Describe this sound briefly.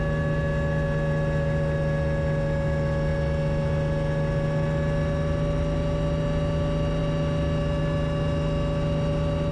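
Hummingbird helicopter in flight, heard from inside the cabin: a loud, steady engine and rotor drone with a low hum and several steady whining tones above it.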